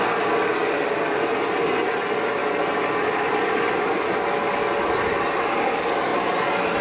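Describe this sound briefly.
G scale model trains running on elevated metal track, giving off a steady, loud whine and squeal of several overlapping tones from their wheels and drives.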